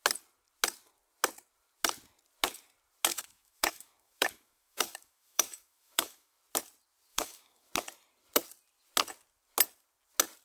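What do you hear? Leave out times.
A light 545 g tomahawk chopping into a wooden branch.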